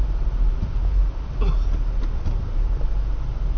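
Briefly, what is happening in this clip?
Four-wheel-drive vehicle crawling along a rough dirt trail: a steady low rumble of engine and drivetrain.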